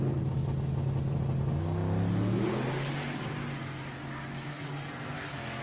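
Drag-racing pickup trucks' engines running steadily at the start line, then revving up with a rising pitch about one and a half seconds in as they launch, and fading as they pull away down the strip.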